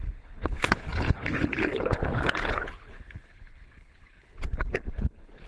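Water splashing and sloshing against a waterproof action camera held at the surface. There is a burst of splashing from about half a second in, lasting around two seconds, then a quieter stretch, then a few sharp knocks near the end.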